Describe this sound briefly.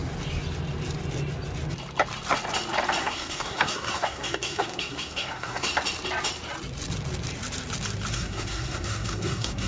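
Metal table-fan parts scrubbed with a toothbrush in a plastic basin of soapy water, clinking against each other and the basin.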